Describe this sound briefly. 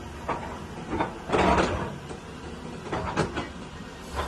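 Doosan DX225 excavator's diesel engine running steadily while the hydraulics move the boom and bucket, with repeated surges of hydraulic hiss and whine each time the boom or bucket moves.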